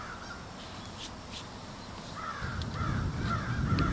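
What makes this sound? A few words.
bird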